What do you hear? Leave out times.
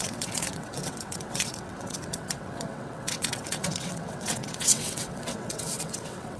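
Small magnetic balls clicking against each other as panels built from them are pressed and fitted together by hand: a scatter of faint, irregular clicks.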